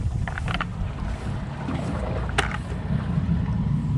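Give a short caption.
Small boat's outboard motor running at idle with wind rumbling on the microphone.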